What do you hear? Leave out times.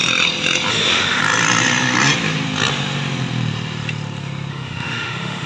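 Motocross dirt bike engine revving hard and easing off as it rides the track, its pitch rising and falling with the throttle.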